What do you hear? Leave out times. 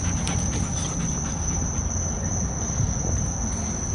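Crickets chirring in a steady high-pitched drone, under two dogs playing on dirt: some panting, a few short sharp knocks and a brief cluster of thuds from paws and bodies scuffling.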